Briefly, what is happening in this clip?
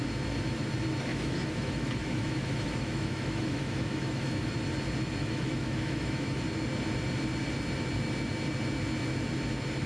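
Steady cabin noise inside a Boeing 787-9 as it taxis. It is an even low hum from the engines and air system, with a few thin steady whines above it and no change throughout.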